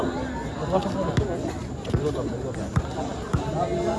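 A volleyball being struck four times, sharp thuds a little under a second apart, over crowd chatter.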